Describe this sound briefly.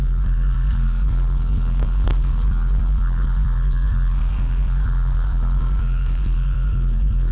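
Loud, steady low rumbling drone with a hazy higher layer and a few faint clicks, the kind of sound score a dance piece plays through stage speakers.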